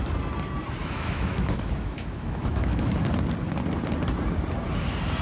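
Large aerial fireworks display: a continuous rumble of booming shells with sharp cracks breaking over it every second or so.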